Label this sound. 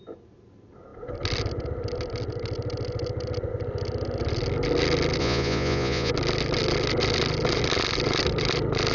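vehicle engine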